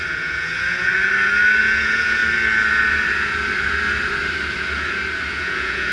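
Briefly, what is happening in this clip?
Snowmobile engine running at a steady high pitch under way across snow.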